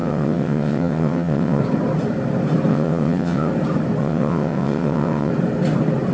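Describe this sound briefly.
Steady low rumble of background noise, with a few faint short chirps now and then.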